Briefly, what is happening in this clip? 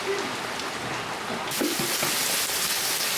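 Heavy rain falling steadily and splashing on the ground and roofs.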